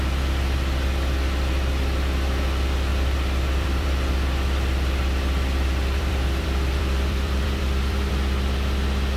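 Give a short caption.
Steady, loud drone of a light aircraft's piston engine and propeller heard from inside the cockpit in flight.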